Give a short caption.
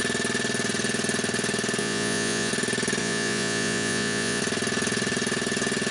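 Small boat engine running at a steady speed, its pitch unchanging throughout.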